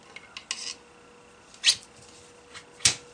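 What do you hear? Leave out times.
Hands working a router bit into a Bosch plunge router.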